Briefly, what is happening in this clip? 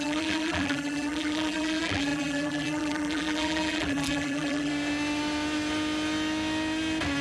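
Race car engine heard onboard, accelerating hard out of a corner.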